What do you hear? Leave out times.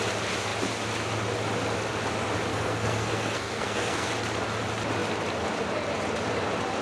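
Industrial stir-fry kettle with a motor-driven scraper arm running: a steady machine hum under a dense, even hiss as the ingredients are swept around the hot steel pan, with a couple of brief knocks.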